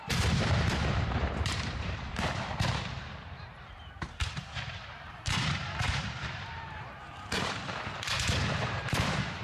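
Civil War-era black-powder guns firing in a battle re-enactment: about ten shots at uneven intervals, some in quick pairs, each trailing off in a low rumbling echo. The first, just after the start, is the loudest and rumbles longest.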